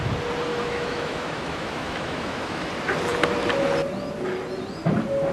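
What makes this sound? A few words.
bird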